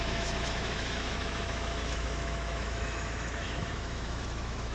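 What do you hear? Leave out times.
Tractor engine running steadily as it tows a feed mixer wagon.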